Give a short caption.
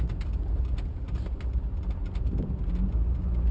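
Cabin noise inside a Suzuki 4x4 driving over a rough dirt trail: a steady low engine and road rumble, with many small knocks and rattles from the body jolting over bumps. The engine pitch rises and falls a few times as the driver works the throttle.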